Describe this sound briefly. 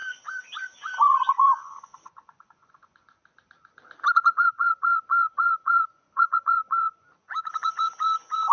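Several zebra doves (perkutut) singing over one another: fast runs of short cooing notes, each run ending in a few lower, drooping coos, with brief pauses between phrases.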